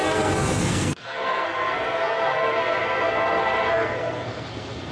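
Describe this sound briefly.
Locomotive air horn sounding long chord blasts over the noise of a moving train, with wheels clacking on the rails.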